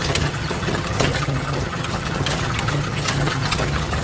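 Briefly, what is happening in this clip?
Steady spring rain, with many individual drops ticking close by over a continuous patter and a low, steady rumble underneath.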